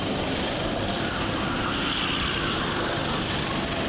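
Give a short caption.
Sodi rental race karts' engines running hard as the karts lap the circuit, one engine note after another coming and going as they pass and corner.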